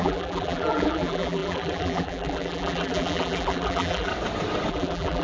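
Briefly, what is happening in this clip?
Passenger train running along the track, heard from a carriage window: a steady rumble and clickety-clack of the wheels on the rails.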